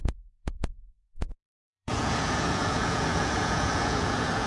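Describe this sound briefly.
400 CFM kitchen range hood exhaust fan running on high: a steady rush of air with the hum of its motor.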